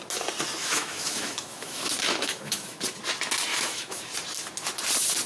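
Clear plastic protective wrap on a new iPad Pro crinkling and rustling as the tablet is handled and unwrapped. There are scattered sharp crackles, and a longer hiss about five seconds in.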